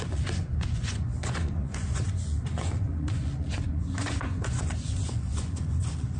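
A deck of cards being shuffled by hand: a continuous run of irregular soft clicks and rustles as the cards are handled.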